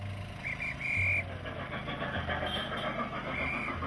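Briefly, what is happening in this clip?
A high whistle tooting in several short blasts.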